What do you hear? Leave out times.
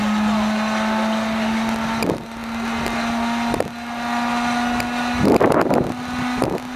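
A steady whine from the T-6 Texan's starter, rising slowly in pitch as it winds up before the engine turns over, typical of an inertia starter being energized.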